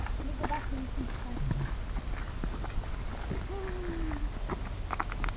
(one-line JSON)
{"title": "Shetland Islands, UK - Sheep grazing on Sumburgh Head, accompanied by seabirds and tourists", "date": "2013-07-31 20:30:00", "description": "Sumburgh Head is very popular with walkers, as you can quite easily see Puffins around there, and occasionally Whales are spotted from the viewpoints around the cliffs. It is an extraordinarily beautiful place, bordered on all sides with steep rock edifices, and on the grassland all around the car park, sheep are grazing. I am not sure that these sheep are actually grown for wool; they looked like meaty little Suffolk sheep rather than Shetland sheep grown for wool, but as is often the case in Shetland where you are never more than 3 miles from the coastline, there is a wonderful mix of grazing and pastoral sounds with maritime and seaside sounds. At this moment, a lamb was quite insistently baa-ing, very close to me on the path. As I stood very still, listening and recording with my trusty EDIROL R-09, a family passed me on the path, and several birds (I think perhaps even some oyster catchers?) flew by overhead.", "latitude": "59.86", "longitude": "-1.27", "altitude": "16", "timezone": "Europe/London"}